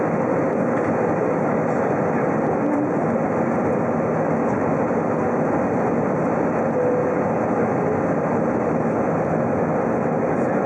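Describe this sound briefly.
Airbus A320 jet engines at takeoff thrust heard from inside the cabin: a loud, steady rush with faint steady high tones, through the takeoff roll and into the climb after liftoff.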